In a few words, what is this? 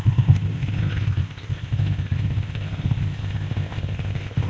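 engine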